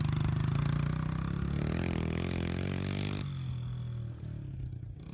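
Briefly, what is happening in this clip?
Honda CRF70 pit bike's small four-stroke single-cylinder engine revving hard close by.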